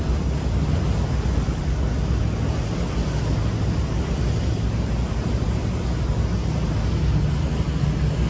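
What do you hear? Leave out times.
Steady low engine drone of a boat under way, with water rushing past and wind buffeting the microphone.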